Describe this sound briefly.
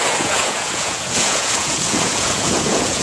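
Wind buffeting the microphone and water rushing past the hull of a sailboat under way, a steady, fluctuating noise.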